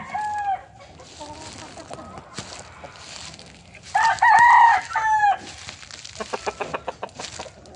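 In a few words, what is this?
rooster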